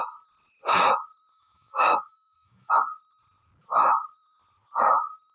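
A man panting heavily, about one breath a second, with a faint steady high tone running beneath the breaths.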